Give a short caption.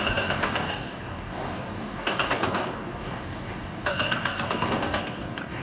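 Jackhammer breaking concrete.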